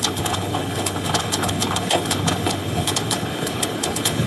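Hand screwdriver turning a screw into an aluminium truck toolbox: a run of small clicks and scrapes, with one sharper metallic click about two seconds in, over a low steady hum.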